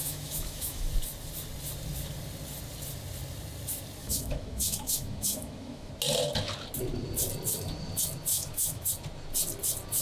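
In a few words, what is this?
scrubbing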